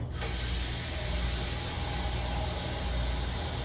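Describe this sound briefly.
Steady hiss from a stockpot of soup heating on the stove, coming up toward a simmer.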